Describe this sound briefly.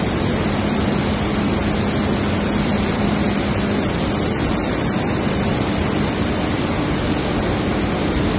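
Steady machinery din of a fortified-rice blending and bagging plant running: an even, loud hiss with a low motor hum that comes and goes.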